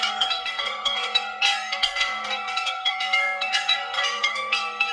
Laxman Jhula, Rishikesh, Uttarakhand, Inde - Rishikesh - Trayambakeshwar, Om Shiv Pooja bhandar
Rishikesh
Trayambakeshwar, Om Shiv Pooja bhandar
Ambiance